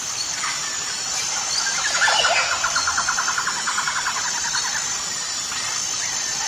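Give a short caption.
Forest ambience.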